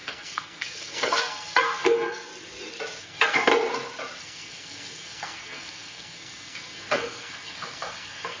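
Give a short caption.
Kitchen tap running into the sink while dishes are washed by hand, with irregular clatters and knocks of items against each other and the sink.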